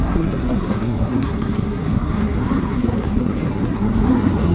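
Motorcycle riding on a wet road, heard from its onboard camera: steady wind rush on the microphone over the engine running, with a steadier engine tone coming in near the end.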